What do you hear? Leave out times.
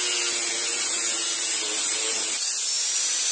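Angle grinder with a thin cut-off disc cutting through a steel machete blade, running continuously with a harsh high hiss. The motor's whine dips and recovers several times as the disc bites into the steel.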